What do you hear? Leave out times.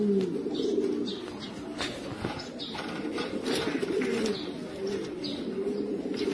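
Domestic pigeons cooing, many overlapping coos that rise and fall without a break, with scattered short clicks among them.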